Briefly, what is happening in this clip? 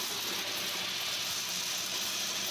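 Açaí pulping machine running steadily, its beater churning the fruit with water to separate pulp from the seeds, with a constant machine hum.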